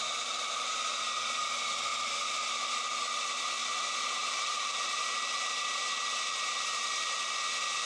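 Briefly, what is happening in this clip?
A small electric pump runs steadily, its motor whining at a nearly constant pitch over a continuous hiss, consistent with a model fire truck's high-pressure pump spraying water.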